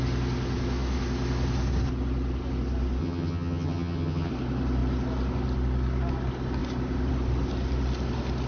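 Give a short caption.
Passenger boat's engine running steadily, heard from on board as a low, even drone.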